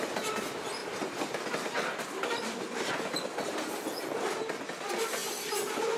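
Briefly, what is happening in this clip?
Covered hopper cars of a freight train rolling past at track level: a continuous rumble of steel wheels on rail with repeated clickety-clack, over a steady tone from the wheels.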